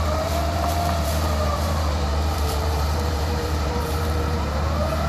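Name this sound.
bulldozer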